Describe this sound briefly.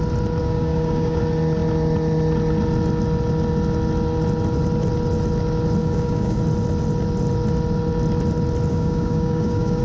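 Motorcycle engine running steadily at highway cruising speed, over wind and road noise.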